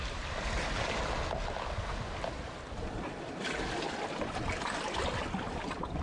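Wind noise on the microphone over the wash of sea waves, with scattered small knocks and wet handling sounds as fish are cleaned on a plastic board and moved about in a plastic colander.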